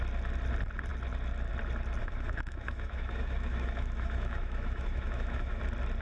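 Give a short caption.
Go-kart engine running steadily under power, with a heavy low rumble and road and wind noise picked up by a camera fixed to the kart's front plastic fairing.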